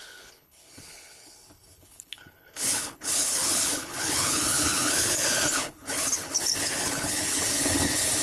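Electric drill boring holes in wood, running in several goes: a short burst about three seconds in, then longer runs broken by brief stops, its motor pitch wavering, before it stops near the end. The holes are being re-drilled at a slight angle to avoid earlier holes.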